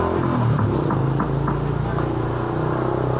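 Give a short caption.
A motor engine running with a steady, even hum that drifts slightly in pitch and slowly fades.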